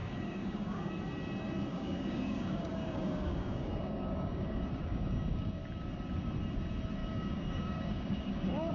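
Steady whine of a parked jet airliner on the apron, several high tones held over a low rumble, with wind buffeting the microphone.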